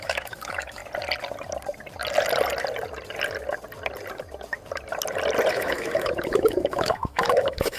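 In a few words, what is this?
underwater bubbles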